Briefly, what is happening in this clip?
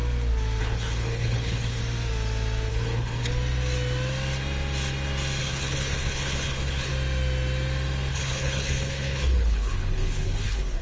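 Compact wheel loader's engine and hydraulics running under load while it pushes and lifts a bucket of grass silage.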